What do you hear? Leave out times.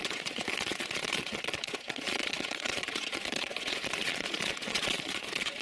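Heavy rain falling: a dense, steady patter of drops hitting close by.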